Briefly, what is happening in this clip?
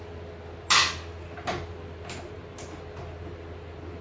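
A screwdriver and small parts clicking and knocking against a CNY E900 embroidery machine and the wooden bench while the machine is being taken apart.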